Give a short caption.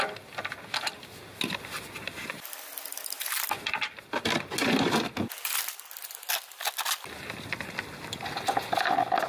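Irregular clicks, taps and light metallic rattles of hands and tools working at the oil sump drain plug under a car during an oil change.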